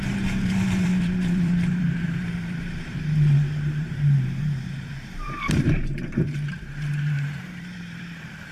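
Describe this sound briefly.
A vehicle engine drones at a low, steady pitch. It starts abruptly with a brief upward sweep and later eases lower.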